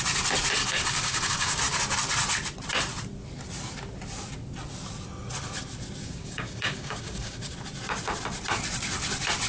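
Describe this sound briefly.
Stiff bristle brush scrubbing oil paint across a canvas: dry, scratchy rubbing in repeated strokes with a few sharp ticks.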